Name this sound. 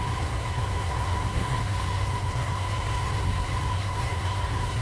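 motorcycle engine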